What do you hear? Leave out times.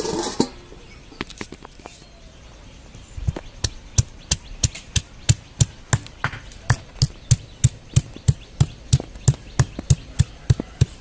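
A knob of fresh ginger grated by rubbing it on a wet stone grinding slab.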